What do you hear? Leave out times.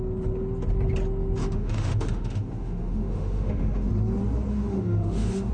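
Snow-removal motor grader's diesel engine and hydraulics running steadily, heard inside the cab while the blade control levers are worked.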